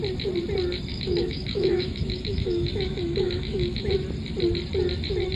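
A chorus of frogs calling after rain: many short, low croaks overlapping one another, several a second. A fast, higher pulsing chirr runs steadily underneath.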